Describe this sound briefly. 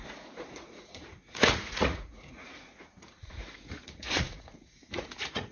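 A handful of dull knocks and thumps at uneven intervals.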